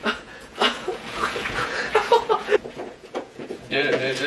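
A man's voice making short sounds and laughter, without clear words, while he plays with a goldendoodle. Near the end a voice holds one steady note.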